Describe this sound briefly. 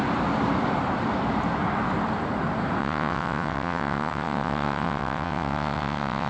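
Utility bucket truck engine running steadily to power the hydraulic boom.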